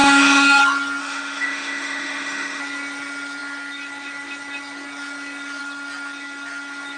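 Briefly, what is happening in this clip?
A small electric motor running at a steady pitch.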